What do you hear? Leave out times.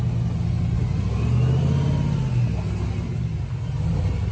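Off-road truck engine revving up and down as a lifted Jeep Gladiator crawls over boulders.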